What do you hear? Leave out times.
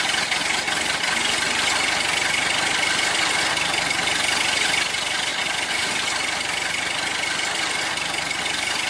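Vintage car engine running steadily.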